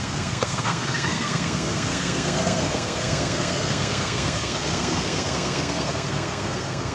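Steady rushing outdoor background noise, with a few faint brief chirps and clicks over it.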